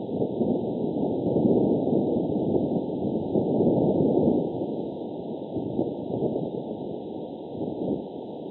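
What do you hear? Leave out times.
Steady rushing, crackling noise of a sound-design soundtrack.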